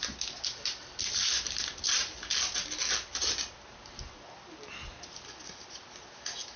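A 2001 Bowman Heritage baseball card pack's paper wrapper being torn open and peeled back by hand: a burst of crinkling and tearing about a second in, followed by quieter rustling and a few light ticks as the cards are handled.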